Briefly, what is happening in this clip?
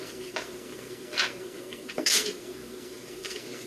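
A serving spoon knocking and scraping against a bowl as food is scooped out onto aluminum foil, in scattered clacks over a faint steady hum.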